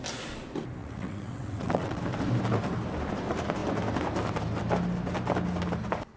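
Cotton cloths being shaken out by hand: a series of short flapping snaps over a steady low outdoor rumble, which cuts off suddenly near the end.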